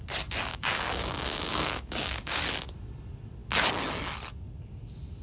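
Cloth being handled: a run of short, rough rustling strokes, about six of them, the longest about a second, with the loudest near three and a half seconds in.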